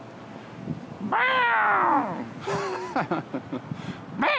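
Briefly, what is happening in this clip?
Cat-like meowing.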